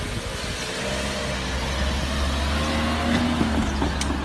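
A car driving past at road speed. Its engine hum and tyre noise build up and then ease off as it goes by.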